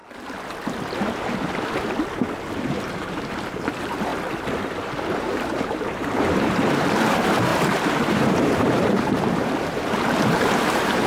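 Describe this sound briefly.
Sea waves washing and breaking against a rocky shore, starting a moment in.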